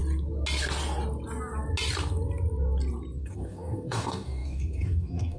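A spatula stirs freshwater mussels in their shells through a wet sauce in a wok. The shells clink and slosh, with three sharp knocks of the spatula against the pan, over a low steady hum.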